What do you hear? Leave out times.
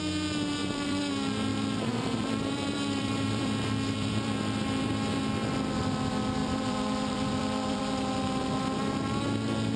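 Hexacopter's electric motors and propellers whining steadily, heard close up from the camera on the drone, with wind noise.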